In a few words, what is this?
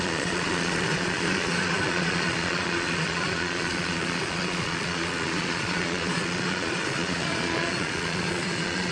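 freight train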